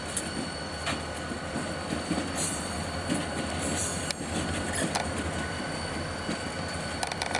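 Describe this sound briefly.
A pair of EMD GP40 diesel locomotives, each with a turbocharged 16-cylinder EMD 645 two-stroke engine, moving past.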